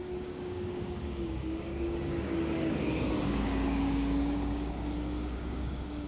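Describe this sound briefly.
Volvo B9TL double-decker bus, with its Volvo D9A engine and Voith DIWA automatic gearbox, pulling away and passing close by. A steady whine rises.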